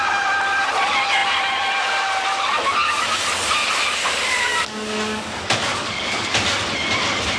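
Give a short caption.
Vehicle tyres screeching and engines running as a semi-trailer truck and cars swerve.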